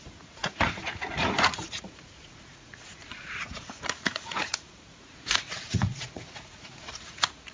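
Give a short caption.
Paper booklets and card inserts being handled and leafed through with cotton-gloved hands: intermittent rustling and sliding of paper, with a few sharp taps.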